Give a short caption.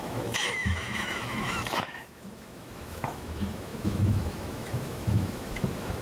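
Meeting-room room tone.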